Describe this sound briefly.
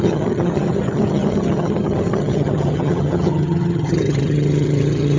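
Motorcycle engine running steadily while riding, its pitch shifting slightly a couple of times.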